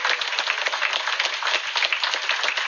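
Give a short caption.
Audience applauding: many hands clapping at once in a dense, steady run of claps.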